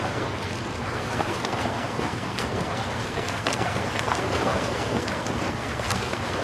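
Steady rushing noise of wind and surf, with a faint low hum underneath.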